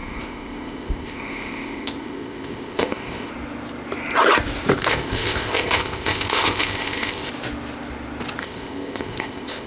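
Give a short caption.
Trading-card pack wrappers and box packaging being torn open and crinkled by hand in three bursts, with a few sharp clicks in between.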